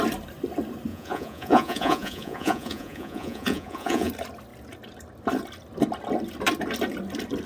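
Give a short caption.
Rubber plunger pumped in a clogged toilet bowl.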